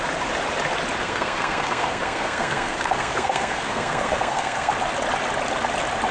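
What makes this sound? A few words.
stream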